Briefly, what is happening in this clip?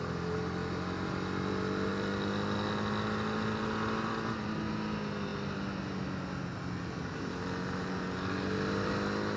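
Honda CB300R's single-cylinder engine pulling hard under acceleration.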